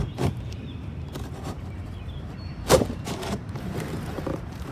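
Scissors cutting and scraping along packing tape on a cardboard box: a few scattered snips and scrapes, with one louder sharp snap about three seconds in.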